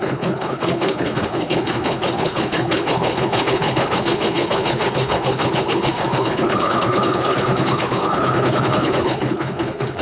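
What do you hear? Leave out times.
CNY E900 computerized embroidery machine stitching a design, its needle running in a fast, steady rhythm. A faint whine rises and falls now and then.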